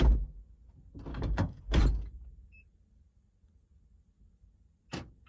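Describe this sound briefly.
Car door being shut: knocks and a thump as someone gets in.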